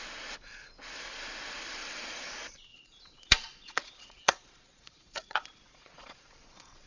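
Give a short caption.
Hard, sharp knocks and cracks as red deer antler, scorched brittle, is struck to break it.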